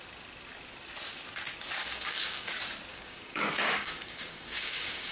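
Small plastic candy-kit sachets being cut open with scissors and handled: crinkling rustles, with two sharp clicks about three and a half seconds in and a softer rustle near the end.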